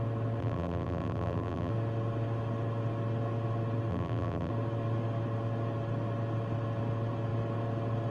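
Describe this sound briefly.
Steady hum of a ventilation fan: a constant low drone with a couple of steady higher tones above it, never changing.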